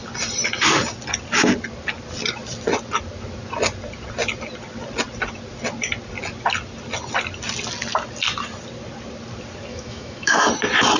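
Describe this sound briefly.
A person chewing food close to the microphone: irregular small clicks and smacks of the mouth.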